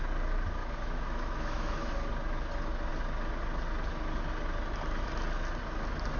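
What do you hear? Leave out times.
Semi-truck's diesel engine running steadily while the rig is manoeuvred at low speed onto a loading dock.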